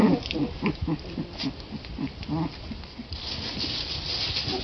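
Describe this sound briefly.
Litter of 20-day-old Boston terrier–Labrador mix puppies growling at play as they wrestle.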